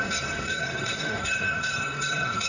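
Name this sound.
train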